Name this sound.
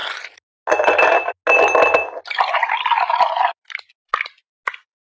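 food chopper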